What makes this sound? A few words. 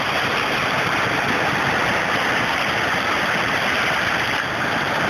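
floodwater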